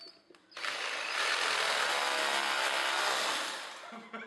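Power drill with a masonry bit boring into hard concrete floor, starting about a second in, running for about three seconds and winding down near the end.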